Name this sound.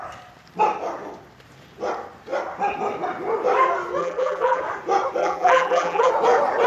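dog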